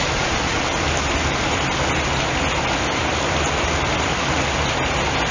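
Steady, even rushing water-like noise, like rain or a stream, from a water sound sculpture, with a low hum underneath.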